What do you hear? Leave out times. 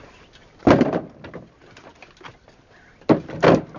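Wooden knocks and clatter, as of firewood logs being picked up and dropped or stacked in a woodshed. They come in irregular bunches of several thuds with short quiet spells between.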